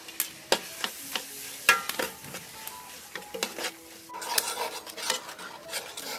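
Metal ladle stirring and scraping a spice paste frying in an aluminium pot, with sharp clinks of the ladle against the pot over a steady sizzle.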